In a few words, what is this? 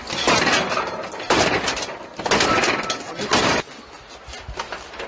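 door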